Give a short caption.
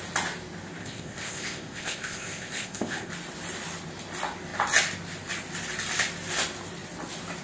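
Tissue paper rustling and crinkling as a gift box is unpacked by hand, in short bursts.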